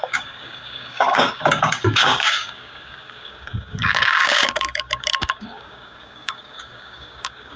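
Chicken pieces marinated in oyster sauce and soy sauce deep-frying in oil in a wok, a steady sizzle over medium heat. Twice, about one and a half and four and a half seconds in, it breaks into louder spells of crackling and sharp clicks.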